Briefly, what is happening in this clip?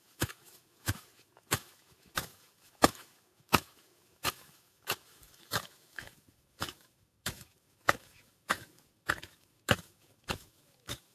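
A three-tined hand hoe chopping into dry, grassy soil as the ground is tilled.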